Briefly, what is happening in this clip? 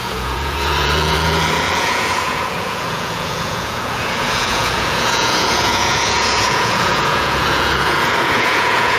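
Cars driving past on the street.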